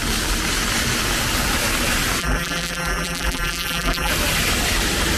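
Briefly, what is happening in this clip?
Steady rain pattering on a small umbrella held overhead, an even hiss with no breaks, over a steady low rumble.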